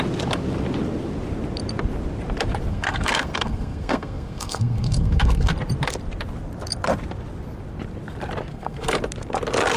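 Steel chains clinking and rattling in irregular bursts of sharp metallic clicks as they are handled and hooked to a crane scale.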